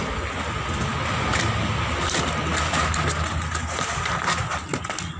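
Steady outdoor background noise with a faint hum, broken by scattered sharp clicks and taps.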